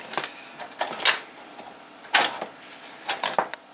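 Cables being unplugged from a desktop computer: several irregular clicks and knocks as plugs and connectors are pulled out and handled.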